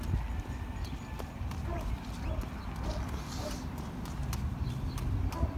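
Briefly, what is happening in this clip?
A toddler's small shoes stepping on a concrete sidewalk: a quick, even run of footsteps.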